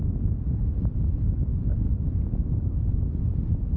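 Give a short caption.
Wind buffeting the microphone: a steady low rumble, with a few faint clicks.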